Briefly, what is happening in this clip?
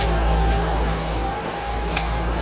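Insects droning steadily at a high pitch over a low rumble.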